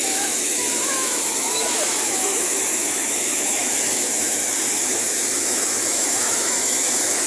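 Steady rush of a large waterfall plunging into its pool and churning downstream, with faint distant voices underneath.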